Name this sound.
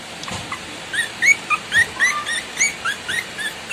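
puppy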